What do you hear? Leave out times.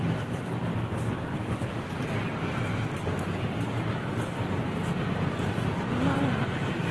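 Steady city background noise.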